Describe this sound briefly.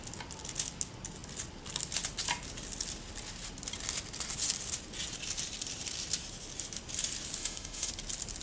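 Hot stamping foil crinkling and rustling in the hands as it is threaded through a foil stamping machine's rollers, with scattered sharp clicks and taps from the machine's metal parts.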